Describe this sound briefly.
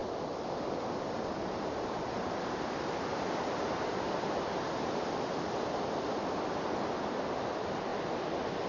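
Gentle ocean waves.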